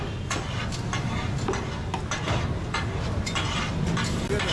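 Butcher's cleaver chopping meat on a wooden block: irregular sharp knocks, about two a second, over a steady hum of street traffic.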